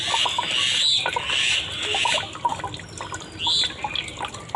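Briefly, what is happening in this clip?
Rice being washed by hand in a steel bowl of water: splashing, swishing and dripping in many short bursts.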